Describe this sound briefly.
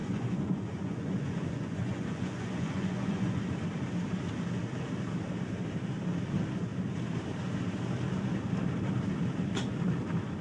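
Steady road noise heard inside a car on a wet, slushy dirt road: tyres rumbling and the engine running.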